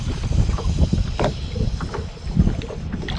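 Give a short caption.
Wind buffeting the microphone over small waves slapping against a bass boat's hull, with scattered short knocks throughout.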